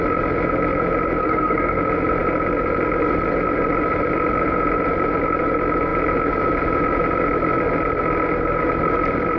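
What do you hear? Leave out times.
Polaris Sportsman 570 Touring ATV's single-cylinder engine running at a steady cruising speed on a dirt road, its pitch holding constant with a steady high whine above the engine note.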